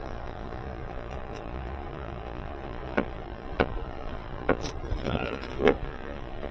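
A handful of short, sharp clicks and knocks from hand work on the car's steering parts, about five of them between the middle and the end, over a faint steady hum.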